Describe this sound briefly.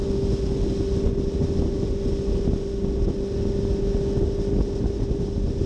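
Steady wind noise on a hood-mounted GoPro and road noise from an Audi R8 cruising at freeway speed, with a constant drone underneath at an unchanging pitch.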